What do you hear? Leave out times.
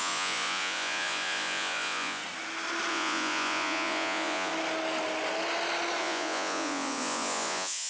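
Diesel engine of a White GMC Amrep automated side-loader garbage truck revving up through its gears as it pulls away. After a cut, the engine rises and falls with each cycle of the hydraulic lift arm, with sharp bangs as the cart is slammed and dumped and air brakes hissing.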